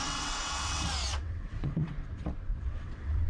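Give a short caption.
Cordless drill-driver driving screws into a wooden insert plate, run in three short bursts that each speed up and wind down.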